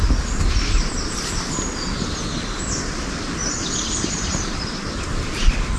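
Songbirds singing short high phrases in the trees, over the low scuffing of footsteps on a paved path. A single sharp knock comes about five and a half seconds in.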